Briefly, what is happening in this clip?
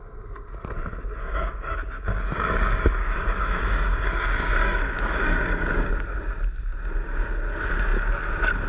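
Muffled underwater water noise picked up by a camera submerged in a pond, a murky, rumbling wash with a few sharp knocks from the housing being handled or bumping against stems.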